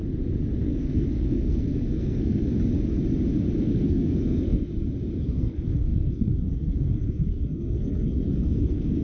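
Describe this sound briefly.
Wind buffeting the camera microphone: a steady, heavy low rumble. A few short clicks break through.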